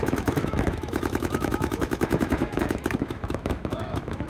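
Paintball markers firing rapid, overlapping strings of shots, about a dozen a second; the firing thins out about three seconds in.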